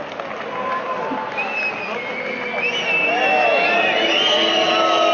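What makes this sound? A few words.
crowd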